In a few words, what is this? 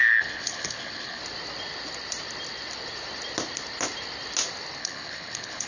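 insects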